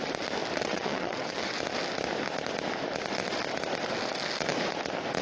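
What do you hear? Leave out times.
Fireworks display: a rapid, unbroken barrage of aerial shells bursting and crackling, the bangs packed so closely that they run together into a steady din with no pause.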